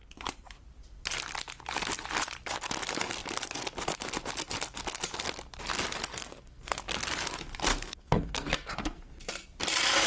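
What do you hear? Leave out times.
Plastic and foil snack packaging crinkling and rustling as it is handled, with dry hamster treats rattling in irregular crisp crackles.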